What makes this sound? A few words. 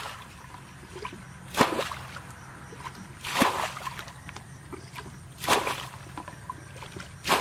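water splash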